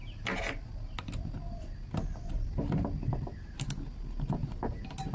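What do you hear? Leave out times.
Metal clicks, taps and clinks from handling a steel twist drill bit and a keyed drill chuck as the bit is fitted into the chuck by hand.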